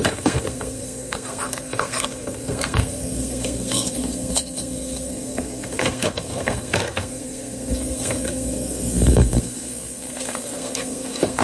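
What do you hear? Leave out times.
Steel dental instruments clinking and plastic trays clacking as they are sorted into a plastic instrument cassette and handled, in scattered clicks throughout over a steady low hum.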